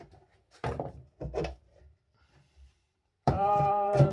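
Thin aluminium shield lid being lifted off a base-station amplifier housing and set aside: a few light knocks and clicks in the first two seconds. Near the end a man's voice comes in with a long, drawn-out held tone, louder than the knocks.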